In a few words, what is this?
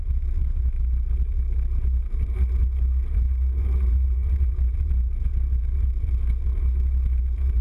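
bicycle riding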